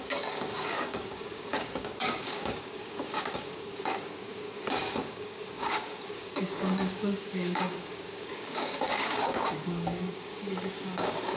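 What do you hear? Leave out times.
Steel spoon stirring and scraping thick carrot halwa around a steel pot, with irregular clinks and scrapes against the metal over a steady sizzle of frying in ghee. The halwa is being fried down until its remaining water dries off.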